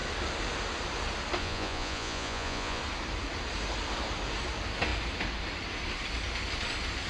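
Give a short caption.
KiHa 58 diesel railcar approaching along the line: a steady, low running and rail noise with a few light clicks.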